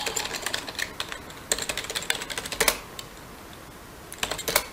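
Computer keyboard typing: runs of quick, faint keystrokes, one louder stroke just under three seconds in, a pause of about a second and a half, then a few more keys near the end.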